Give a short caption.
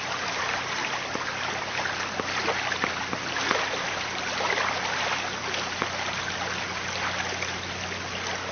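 Lake water lapping and trickling along the shore, a steady wash with scattered small clicks.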